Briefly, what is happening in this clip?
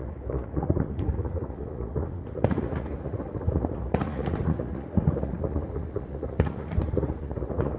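Many fireworks going off across a town at once: a continuous rolling rumble of distant bursts, broken by frequent sharp bangs.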